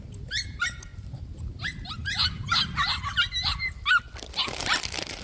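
White puppies yipping and whining: many short, high-pitched cries that rise and fall in pitch, in quick clusters, followed by a short burst of noise near the end.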